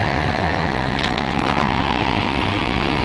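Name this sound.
bus engine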